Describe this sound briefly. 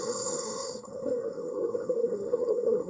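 Scuba regulator breathing underwater, heard through a camera's underwater housing.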